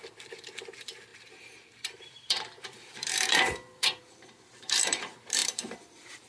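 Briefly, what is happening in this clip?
Hand ratchet clicking as a socket turns a bolt on a car's front suspension, in runs of quick clicks with metal taps and knocks.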